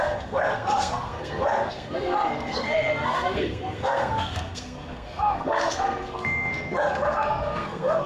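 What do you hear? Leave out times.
Voices of a crowd talking in a street, with a dog barking in short repeated bursts throughout.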